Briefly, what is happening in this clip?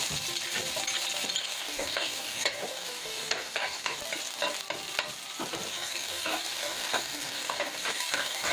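Chopped onion sizzling and crackling in hot cooking oil in a pan, with a metal spatula scraping and tapping as it stirs the onion around.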